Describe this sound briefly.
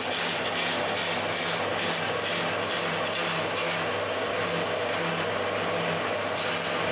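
Motor-driven wood lathe running with a steady hum while a hand-held chisel cuts into the spinning wooden blank of a charpai leg.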